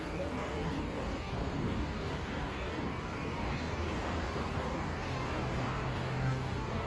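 Steady city street traffic noise from passing cars. A low engine hum rises over it for a few seconds past the middle.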